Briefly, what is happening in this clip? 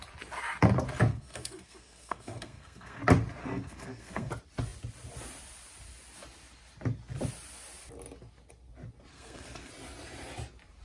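A sheet of vinyl leatherette rustling and rubbing as it is handled and smoothed by hand on a wooden workbench, with several sharp knocks on the bench.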